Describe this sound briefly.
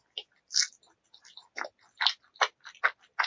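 Close-miked eating sounds: a person chewing food, with many short wet mouth clicks and smacks coming in irregular runs with brief pauses between them.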